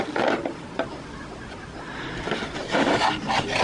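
Handling noise as a Speedplay pedal is pulled out of its foam packing tray: short rubs and light knocks in the first second, a quieter stretch, then more rubbing and scraping near the end.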